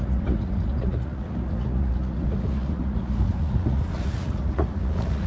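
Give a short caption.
Boat's outboard motor running steadily at idle, a low even hum, with wind noise on the microphone.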